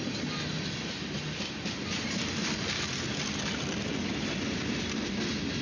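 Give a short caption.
Freight cars of a passing BNSF freight train rolling by close to the track, a steady loud noise of steel wheels running on the rails.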